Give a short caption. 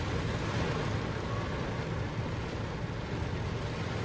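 Heavy rain pelting the roof and windshield of a stopped pickup truck, heard from inside the cab as a steady hiss over a low rumble.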